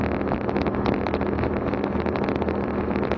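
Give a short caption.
An off-road vehicle's engine running steadily at cruising speed, with tyres rolling over a gravel road.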